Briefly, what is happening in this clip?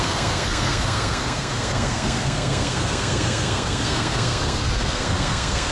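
Tiger Falls, a tall waterfall plunging straight into its rock pool, giving a loud, steady rush of falling water and spray.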